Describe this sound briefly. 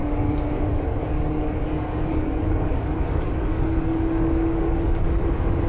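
Seibu 2000 series electric train running, heard from inside the car. Whining tones from the traction motors and gearing rise in pitch while the running noise of wheels on rail grows steadily louder as the train accelerates.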